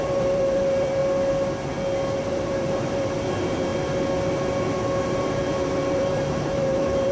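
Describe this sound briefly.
Heavy industrial machinery running steadily: a loud, unbroken drone with a strong steady hum and rushing noise underneath.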